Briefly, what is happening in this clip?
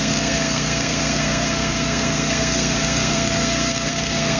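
Steady machine drone with a constant high whine, over the even hiss of water spraying from a Yuzuak Jet 50 rain-gun sprinkler.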